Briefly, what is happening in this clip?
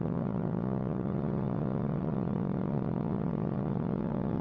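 A 6.5 hp Honda GX200-clone single-cylinder four-stroke gas engine running steadily at constant speed, belt-driving a table saw. The sound holds level throughout, with no change of load.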